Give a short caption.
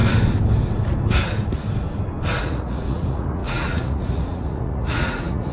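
A man breathing hard and fast.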